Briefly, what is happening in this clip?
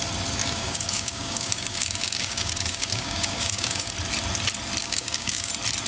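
Shark upright vacuum cleaner running on carpet.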